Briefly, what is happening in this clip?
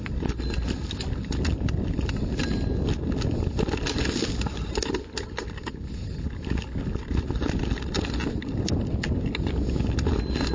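Mountain bike rattling and clattering over a rough dirt trail, heard from a handlebar-mounted action camera, with a steady rumble of wind on its microphone.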